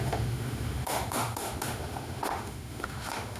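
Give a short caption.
Hard plastic toy handbag clicking and tapping as it is handled and set down on a tabletop.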